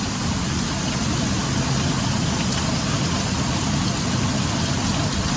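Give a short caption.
Hail falling steadily through trees and onto the ground, a dense, even hiss.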